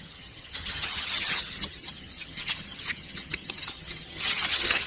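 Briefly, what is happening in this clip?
Dry leaves rustling and crackling with small irregular clicks as a knife scrapes and trims the stems of freshly picked wild mushrooms, over a steady high-pitched drone.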